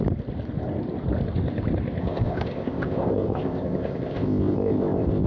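Wind buffeting the microphone: a steady low rumble with a few small knocks.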